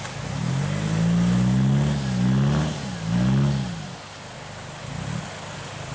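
A 4x4 pickup's engine revving under load: held high for a couple of seconds, then two quick revs that rise and fall, then easing off about four seconds in.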